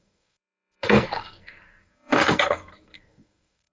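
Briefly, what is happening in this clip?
Kitchen clatter.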